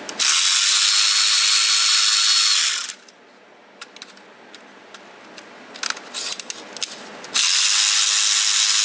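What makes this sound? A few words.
power ratchet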